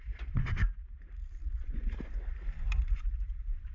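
Wind buffeting the microphone over a boat on choppy water, with clicking and knocking from a spinning reel and rod being worked while fighting a tuna. A cluster of sharp knocks comes about half a second in, and another click near three seconds.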